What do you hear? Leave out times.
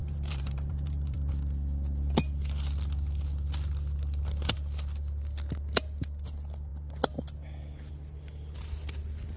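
Hand staple gun snapping staples through paper targets into a plywood backer: about eight sharp snaps at uneven gaps, with paper rustling between them.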